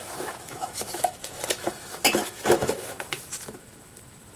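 Paper and cardboard packaging being handled as items are taken out of a shipping box: irregular rustles, scrapes and light clicks that stop about three and a half seconds in.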